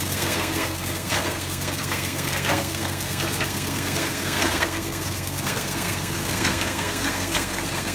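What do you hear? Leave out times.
Tractor engine running steadily while a tractor-mounted branch shredder crunches and cracks pruned orchard branches.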